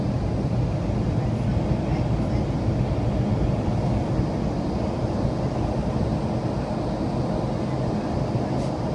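Steady low drone of an airplane's engines and airflow heard inside the passenger cabin during the climb after takeoff.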